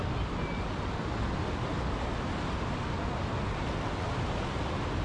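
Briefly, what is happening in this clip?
Fast, muddy floodwater rushing and churning over rapids: a steady, unbroken water noise.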